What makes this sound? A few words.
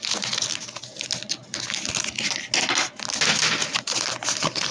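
plastic wrapper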